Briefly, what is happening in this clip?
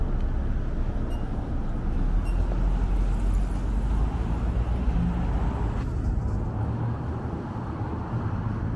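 City street traffic.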